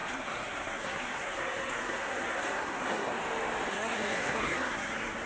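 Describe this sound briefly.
Steady road traffic noise: a continuous wash of passing cars.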